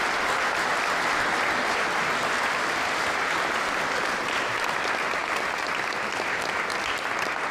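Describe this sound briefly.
Audience applause: many people clapping steadily together, a dense patter of hand claps.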